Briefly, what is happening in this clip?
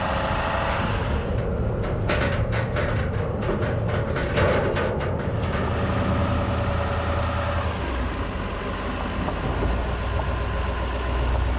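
Pickup truck towing a livestock trailer.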